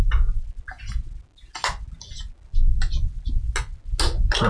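Scattered light clicks and taps of small objects being handled on a desk, irregular and growing more frequent near the end, over a low handling rumble.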